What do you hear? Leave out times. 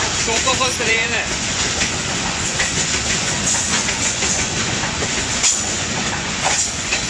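Freight train of coal hopper wagons rolling steadily past at close range: a continuous rumble with the wheels clicking over the rail joints.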